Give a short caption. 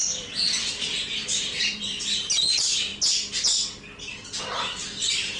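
A flock of budgerigars chattering busily in an aviary, broken by several louder squawks.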